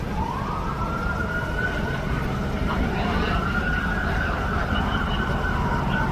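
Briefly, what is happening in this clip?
Emergency-vehicle sirens wailing, slowly rising and falling in pitch.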